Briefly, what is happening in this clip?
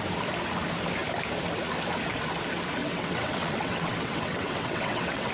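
Shallow, rocky forest stream flowing, a steady rush and trickle of water over stones.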